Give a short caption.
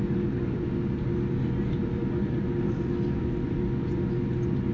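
Steady droning engine and cabin noise of a Boeing 787-10 airliner taxiing, recorded against the cabin window, with a few steady humming tones.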